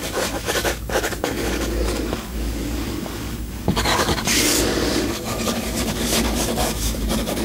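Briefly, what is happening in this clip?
Pencil sketching on a paper pad.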